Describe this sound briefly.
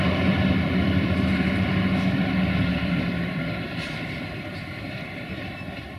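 M62 (class 628) diesel locomotive's two-stroke V12 engine running while the locomotive shunts.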